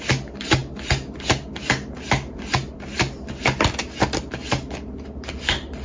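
A deck of tarot cards being shuffled by hand, packets of cards slapping down onto the deck in a run of crisp taps about two or three a second, steady at first and less even in the second half.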